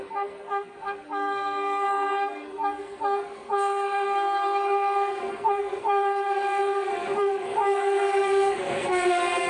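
Horn of the locomotive hauling the 12301 Howrah–New Delhi Rajdhani Express, sounded again and again as the train approaches at speed: quick short toots mixed with longer blasts of about a second each. Near the end the train's rush arrives, and the horn's pitch drops as the locomotive passes.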